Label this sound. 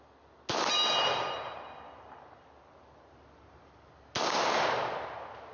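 pistol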